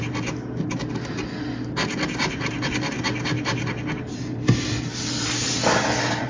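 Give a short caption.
A large coin scraping the latex coating off a scratch-off lottery ticket: several runs of rapid scratching strokes broken by short pauses.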